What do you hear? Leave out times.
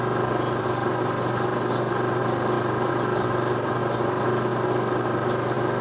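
A 16 mm film projector running: a steady mechanical whir and hum, with faint irregular high ticks.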